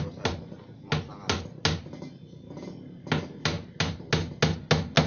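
Hammer driving nails by hand into the plywood top of a subwoofer box. There are two groups of three spaced blows, then after a short pause a faster run of about nine strikes, roughly three a second.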